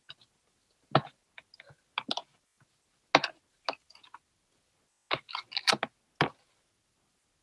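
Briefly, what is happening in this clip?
Plastic spoon stirring thickening glitter slime in a clear plastic tub.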